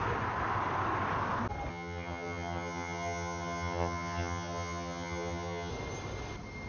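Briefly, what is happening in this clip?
Hiroden electric tram running on street track amid city traffic.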